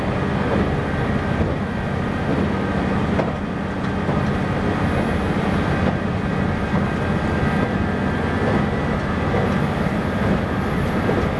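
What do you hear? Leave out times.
Cabin running noise of a JR Shikoku N2000 series diesel express railcar at speed: a steady drone of the engines and wheels on the rails, with a low hum underneath.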